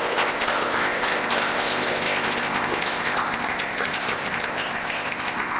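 Ringside audience applauding, many hands clapping at a steady level.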